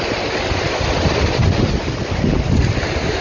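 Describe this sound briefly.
Small sea waves washing onto a sandy beach, heard as a steady wash, with wind gusting across the microphone in irregular low rumbles.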